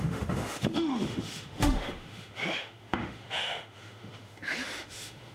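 Fistfight: thuds of blows and a body hitting a wooden floor, mixed with grunts and panting. The heaviest thud comes about one and a half seconds in.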